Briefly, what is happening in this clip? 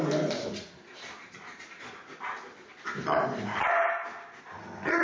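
Alaskan malamutes play-fighting and vocalising.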